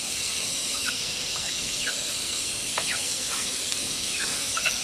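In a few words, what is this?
poultry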